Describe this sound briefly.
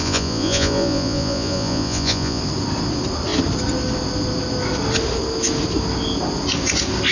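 Scattered small clicks of a G-Shock watch band and steel wing adapter being pushed into the lugs of the case and bezel.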